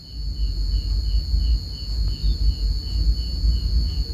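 Insects chirping: a steady high trill with a second, pulsed chirp repeating about two to three times a second, over a low rumble.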